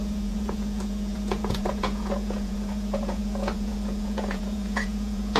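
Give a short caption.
Scattered light clicks and taps of hands working a plastic speaker-dock casing apart.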